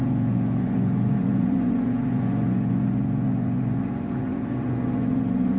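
A light aircraft's engine droning steadily in flight, swelling and fading slightly now and then.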